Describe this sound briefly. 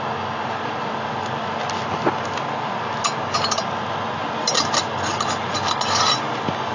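Steady motor hum with a constant pitch.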